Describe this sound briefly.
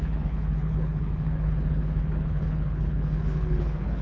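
A JCB Fastrac 2140's 5.9-litre six-cylinder diesel engine idling steadily with a low, even drone.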